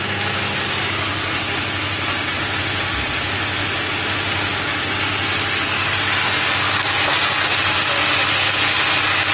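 Vegetables sizzling as they fry in a pan, a steady hiss that grows a little louder near the end, over a steady low machine hum.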